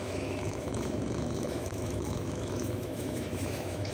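A kitten purring steadily while being stroked, close up, with one sharp click about halfway through.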